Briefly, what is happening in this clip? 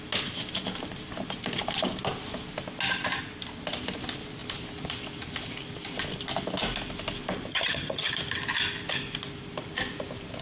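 Scattered light clicks and taps of stripped earth wires and a screwdriver working at the screw terminals of a plastic USB double wall socket faceplate as the earth cables are fitted and the terminal screws done up.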